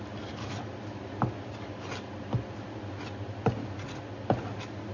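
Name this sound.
trowel scraping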